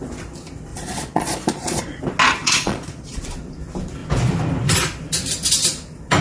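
Kitchenware being handled: several sharp clinks and knocks of containers and utensils, with a quick cluster of them about four and a half seconds in.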